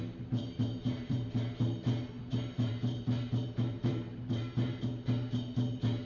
Ln., Beixin Rd., Tamsui Dist. - temple fair
temple fair, Fireworks and firecrackers